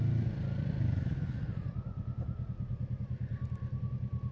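Motorcycle engine running at low revs while riding, with a rapid, even putter and a faint whine that slowly falls in pitch as the bike eases off.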